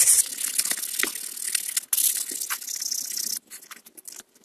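Sandpaper rubbed in quick, even back-and-forth strokes on a wooden hammer handle, stopping about half a second in. After that come only faint scattered clicks and light taps from handling.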